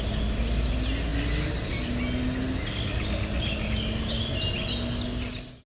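Outdoor ambience of small birds chirping and trilling over a low steady rumble. The sound cuts off abruptly about five and a half seconds in.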